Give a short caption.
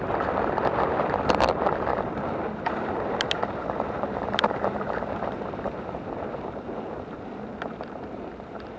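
Wind buffeting the microphone of a moving camera, mixed with the rumble of wheels rolling over brick paving stones.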